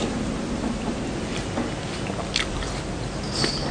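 A person chewing a mouthful of Weet-Bix cereal close to the microphone: soft, faint mouth sounds with a few small clicks.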